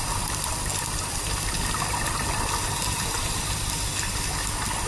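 Underwater sound picked up by a dive camera: a steady water hiss with faint scattered clicks.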